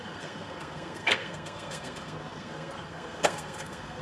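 Two sharp clicks about two seconds apart from pliers and plastic parts being handled while wiring, over a steady hum.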